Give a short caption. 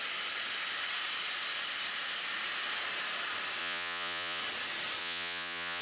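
GWR 57xx pannier tank steam locomotive with its cylinder drain cocks open, hissing steam steadily as it moves along the platform.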